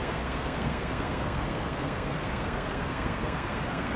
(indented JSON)
{
  "title": "Wai'ao, Toucheng Township - Sitting on the coast",
  "date": "2013-11-08 13:20:00",
  "description": "Sitting on the coast, Sound of the waves, Workers are mixing cement, Traffic noise behind, Binaural recordings, Zoom H4n+ Soundman OKM II",
  "latitude": "24.88",
  "longitude": "121.85",
  "altitude": "9",
  "timezone": "Asia/Taipei"
}